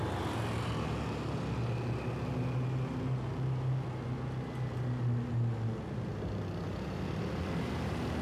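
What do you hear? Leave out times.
Motorcycle riding through town traffic: its engine hums steadily under a constant rush of wind and road noise, with other vehicles passing close by.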